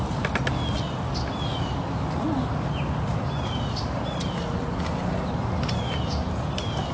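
A bird repeating a short, high chirp that slides downward, about once a second, over a steady low hum, with a few faint clicks about half a second in.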